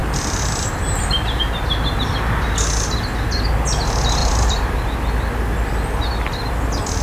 Anneville-Ambourville, France - Wren bird
A wren bird is unhappy we travel by this way and sings loudly to spread us.